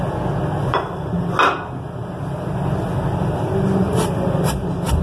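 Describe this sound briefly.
Steel pestle pounding crisp fried onions in a steel mortar (havan dasta) to grind them into a paste.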